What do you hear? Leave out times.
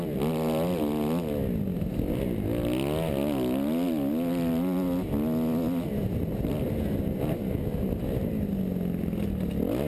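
Kawasaki KX dirt bike engine being ridden hard on a trail, its pitch rising and falling rapidly and repeatedly as the throttle is worked on and off.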